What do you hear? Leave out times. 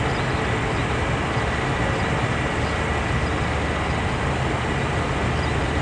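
Four Allison T56 turboprop engines of a P-3C Orion running on the runway, heard from a distance as a steady low drone with a faint high whine.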